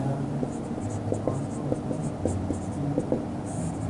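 A marker pen writing on a whiteboard: light, irregular taps and strokes as the letters are drawn, about ten small ticks in all.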